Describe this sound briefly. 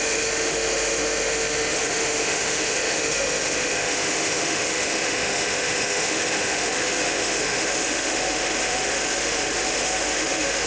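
Aquarium filter pump running steadily, with water bubbling and splashing at the surface and a steady motor hum.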